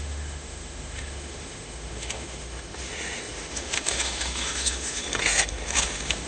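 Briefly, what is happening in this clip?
Kitten chewing grass blades right at the microphone.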